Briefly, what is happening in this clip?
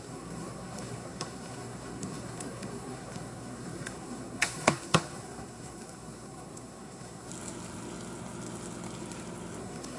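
Egg frying in butter in a nonstick skillet, a soft steady sizzle, over the steady hum of a running microwave oven.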